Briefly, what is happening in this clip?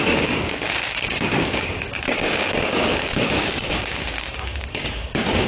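Fireworks and firecrackers going off without a break: rapid, overlapping bangs and crackling from aerial shells and strings of firecrackers.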